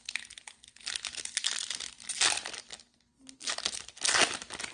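Foil trading-card pack wrapper being torn open and crinkled by hand, a crackling rustle. It grows louder about two and a half seconds in and again past four seconds, with a short pause a little after three seconds.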